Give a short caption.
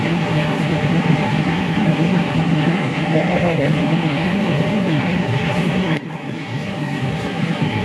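Combine harvester running at work, heard from inside the cab.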